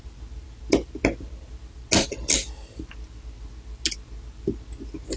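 Small clicks and taps of repair tools on a smartphone's parts during disassembly: two light clicks, two sharper ones about a second later, then a few fainter ticks.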